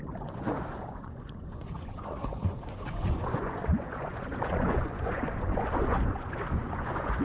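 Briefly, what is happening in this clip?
Seawater sloshing and splashing close to the microphone in rough surf, irregular and continuous over a steady low rumble.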